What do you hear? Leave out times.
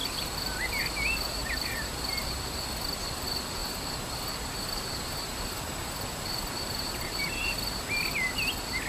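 Shallow river flowing over stones with a steady rushing.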